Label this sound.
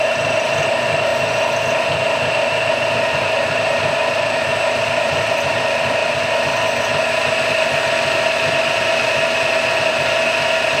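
milling machine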